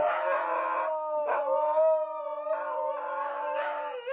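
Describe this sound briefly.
Two husky-type dogs howling together, long overlapping howls that waver and glide up and down in pitch.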